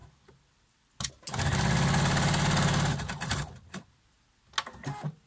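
Electric sewing machine stitching a seam in short runs: a brief burst at the start, then a steady run of about two seconds with an even, rapid stitching rhythm. A few light clicks fall in the pauses.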